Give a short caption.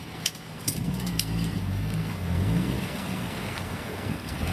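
Toyota JZX100 straight-six engine running and being blipped, its pitch stepping up and down.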